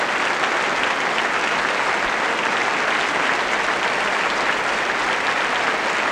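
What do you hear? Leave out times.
Concert audience applauding, with dense, even clapping at a steady level.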